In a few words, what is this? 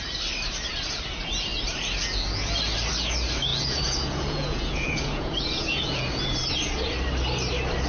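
parakeet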